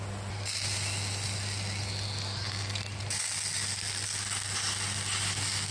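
Chicken and sausage sizzling on a stainless-steel grill over lump-wood charcoal, the hiss swelling louder about half a second in, around three and a half seconds in and near the end, with a few small clicks.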